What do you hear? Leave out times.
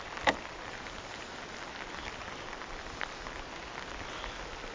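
Heavy rain falling on the lake, a steady hiss, with a few sharp knocks.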